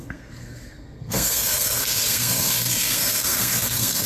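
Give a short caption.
Soapy cotton shirt rubbed and scrubbed by hand, faintly.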